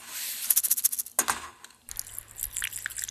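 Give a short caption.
Water trickling from a water bag's tap onto rice in a mesh strainer, with wet splashing and swishing as the rice is rinsed.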